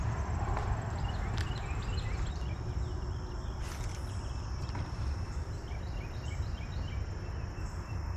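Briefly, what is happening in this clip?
Outdoor ambience: a steady low rumble, with faint high chirps scattered through and a thin, steady high-pitched tone.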